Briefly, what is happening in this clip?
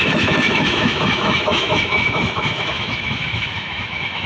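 Passenger train of LHB coaches running through at speed: fast, even clickety-clack of the wheels over the rail joints.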